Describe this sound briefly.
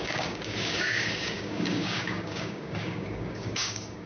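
Split moong dal dry-roasting in a metal kadai over a low flame: scattered clicks and crackles from the grains over a steady low hum.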